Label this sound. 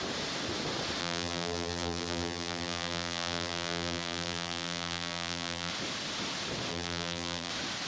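dam spillway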